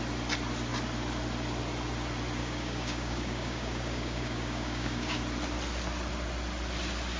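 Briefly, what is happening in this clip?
Steady hum and hiss of room machinery, with several low tones in it.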